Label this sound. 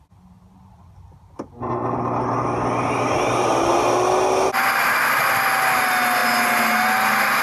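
table saw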